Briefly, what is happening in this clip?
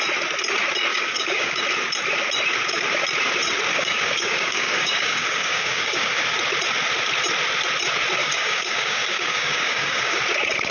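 Kisankraft power weeder's single-cylinder diesel engine running steadily after a full repair and timing setting.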